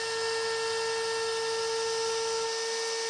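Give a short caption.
Inventables CNC router spindle carving letters into a wooden block, a steady high-pitched whine.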